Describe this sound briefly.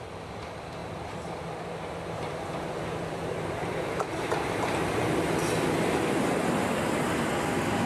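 Two British Rail Class 50 diesel locomotives, each with an English Electric 16-cylinder diesel engine, approaching under power.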